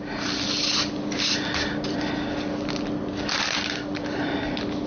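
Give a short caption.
Parchment paper rustling and crinkling in irregular bursts as hands lift and roll its edge over soft candy dough, over a steady low hum.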